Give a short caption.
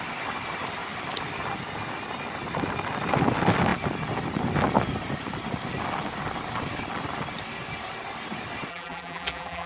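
Wind buffeting the microphone over the rolling noise of a knobby-tyred bicycle on a paved street.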